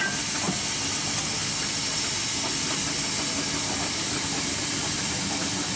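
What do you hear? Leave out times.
Steam road roller letting off steam: a loud, steady hiss that does not change.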